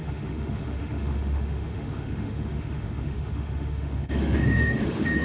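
Steady low rumble of an engine idling. About four seconds in, a high repeating beep sets in, about one beep every 0.7 s.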